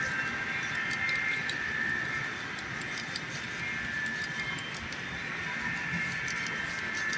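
Model railroad freight cars rolling past, their wheels making faint, irregular ticking over the rail joints, with a faint steady whine.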